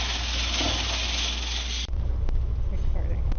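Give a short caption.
Homemade grain thresher, a ceiling-fan motor spinning rubber stall-mat beaters inside a plastic barrel, running with a steady low hum while bundles of grain stalks are fed in, the stalks and heads hissing and rattling against the beaters.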